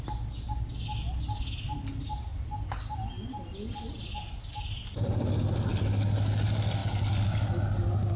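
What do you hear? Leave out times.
Forest ambience of insects and birds.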